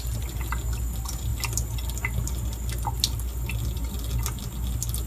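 Scattered small clicks and taps of a small test vial and dropper bottle being handled as pH test drops are added to a water sample, over a low steady hum.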